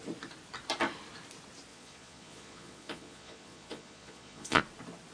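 Small plastic clicks and taps of Lego minifigure pieces being handled and fitted together, quiet and irregular, with a cluster about half a second in and the loudest tap near the end.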